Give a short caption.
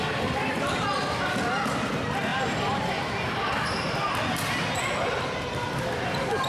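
Basketball game on a hardwood gym court: the ball dribbling and sneakers on the floor, under a steady mix of voices from players and onlookers.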